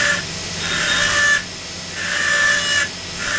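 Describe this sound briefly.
NSK air-turbine dental handpiece with a straight fissure bur cutting a class V cavity into a model tooth: a steady high whine over air hiss.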